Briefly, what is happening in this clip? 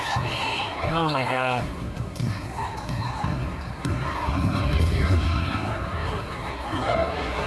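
Basketball dribbled on a hardwood gym floor amid the chatter and shouts of spectators and players.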